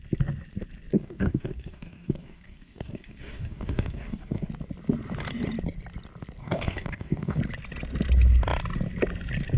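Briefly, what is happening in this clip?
Underwater sound picked up by a handheld camera: irregular muffled knocks and clicks over a faint steady whine.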